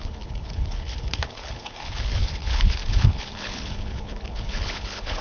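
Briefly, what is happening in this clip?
Plastic bag rustling and crinkling as it is handled and rummaged through, with a few light clicks.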